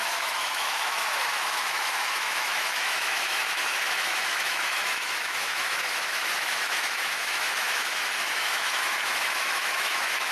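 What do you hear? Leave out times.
Loud, steady applause from a large concert-hall audience, starting just as the final chord of a choir and orchestra breaks off in the first moment.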